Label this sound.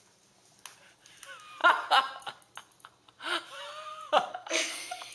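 laughter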